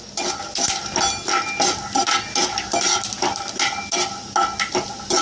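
Peanuts frying in hot oil in a kadai, sizzling with irregular crackles, while a metal slotted spoon scrapes and clicks against the pan as they are stirred. The clicks come several times a second.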